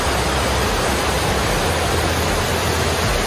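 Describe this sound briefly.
Steady, even rushing noise that stays unchanged throughout.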